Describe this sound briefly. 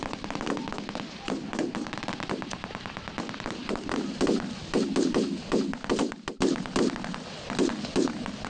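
Live small-arms fire from several rifles and machine guns: many sharp shots, some single, many in rapid strings and bursts, overlapping almost throughout.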